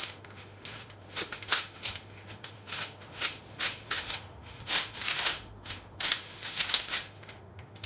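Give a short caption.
Baking parchment crinkling and rustling in irregular bursts of sharp crackles as hands press a round of yeasted stollen dough flat on it and fold it over, with soft pats on the dough and a low steady hum underneath.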